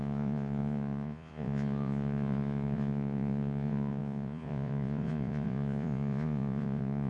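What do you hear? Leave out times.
Cummins N14 inline-six diesel of an International truck running loud and steady as the truck drives, heard from inside the cab.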